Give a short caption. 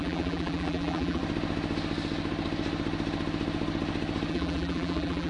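Stationary single-cylinder diesel engine running steadily, belt-driving a circular saw bench.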